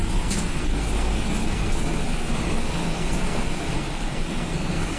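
Medium-size intercity bus running on the road, with a steady rumble of engine and road noise. There is a single short click about half a second in.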